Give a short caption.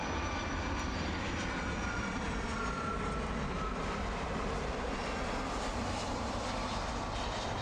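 Boeing 757 airliner on approach.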